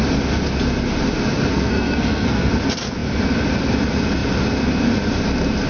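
Cabin noise of a Hyundai Universe Space Luxury coach rolling slowly: a steady engine drone, with a brief hiss about two and a half seconds in.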